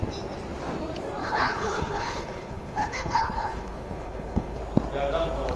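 A young child's voice calling out in short wordless bursts, four times, over a steady background hum, with a couple of faint short knocks in the second half.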